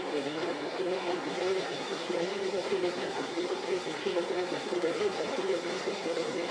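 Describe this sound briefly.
On30 model train running on its track: the small electric motor and gears give off a steady whir with a constant hum, along with the rolling of the wheels.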